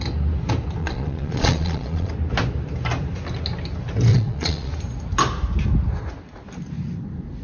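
Keys jingling and a key being worked in a front-door lock, a run of sharp metallic clicks as the lock is turned, dying away near the end.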